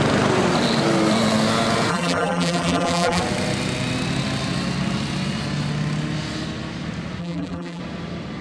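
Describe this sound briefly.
Two Honda cadet karts' small single-cylinder four-stroke Honda GX160 engines running at speed. The two engine notes shift in pitch against each other as the karts pass close.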